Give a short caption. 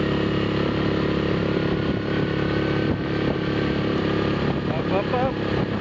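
ATV engine running at a steady cruising pitch while the quad rides along a gravel road, with a few short exclamations from the rider.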